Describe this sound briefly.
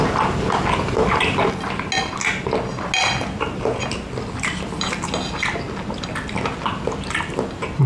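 Spoon and fork clinking and scraping against a bowl as a giant stuffed meatball in chili broth is cut apart.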